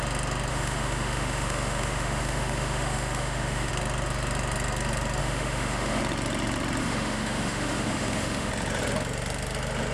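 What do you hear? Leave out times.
Vermeer SC252 stump grinder's engine running steadily.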